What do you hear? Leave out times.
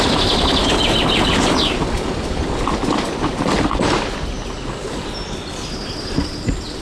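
Birds chirping over steady outdoor noise.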